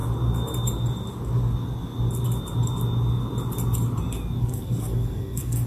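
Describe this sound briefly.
Small scattered metallic clicks and scrapes of a lock pick tool working the pins of a six-pin Yale cylinder lock, over a steady low hum.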